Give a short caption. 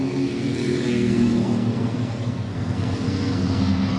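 Mini stock race trucks lapping a short oval.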